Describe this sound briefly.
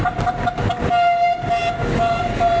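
Passing train with a diesel locomotive's horn held as one long, steady note, broken only briefly a few times, over the rumble and clatter of the coaches' wheels.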